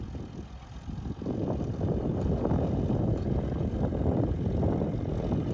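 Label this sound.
combine harvester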